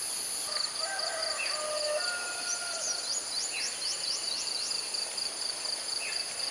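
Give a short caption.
Steady, high-pitched drone of insects in several layers at once.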